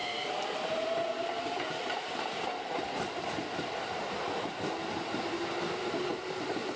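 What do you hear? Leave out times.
Electric train accelerating away, its VVVF inverter and traction motors whining.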